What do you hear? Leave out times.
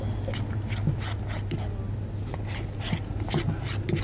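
Plastic spoon stirring and scraping a thick slime mixture in a plastic bowl, with irregular clicks and scrapes, as borax activator is mixed in and the mixture turns into slime.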